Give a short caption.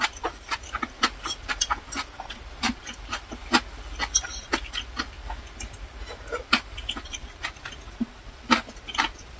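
Close-miked eating: a person chewing and slurping chewy spicy noodles with sea snails (golbaengi jjolmyeon), with frequent irregular wet mouth clicks.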